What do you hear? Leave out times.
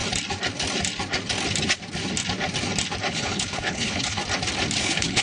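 Antique hopper-cooled single-cylinder stationary gas engine running, with a rapid, continuous metallic clicking and clatter over a low rumble.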